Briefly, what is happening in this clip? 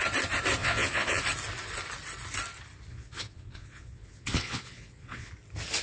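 Hand saw cutting into a storm-broken jackfruit branch.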